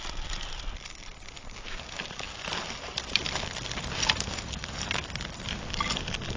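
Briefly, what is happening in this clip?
Small campfire of dry twigs and kindling crackling and popping as it is lit and fed with sticks, with many scattered sharp snaps.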